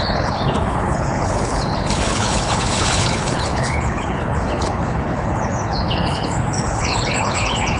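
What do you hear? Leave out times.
Small birds chirping and twittering over a steady outdoor background hiss and rumble.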